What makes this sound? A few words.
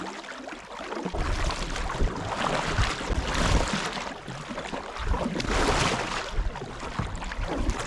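kayak paddling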